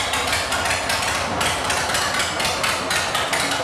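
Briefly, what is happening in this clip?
1998 Harley-Davidson Sportster 1200's air-cooled Evolution V-twin idling through aftermarket exhaust pipes, a loud rapid pulsing that holds steady.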